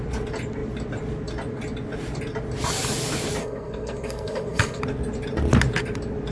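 Mechanical pendulum clocks ticking, with two sharp clicks about a second apart near the end, the second the loudest, and a brief rustle about three seconds in, over a faint steady hum.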